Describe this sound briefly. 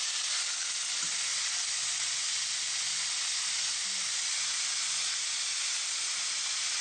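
Bone-in chicken pieces sizzling steadily as they fry in hot oil with onion and spices in a stainless steel kadai, stirred now and then with a metal spatula.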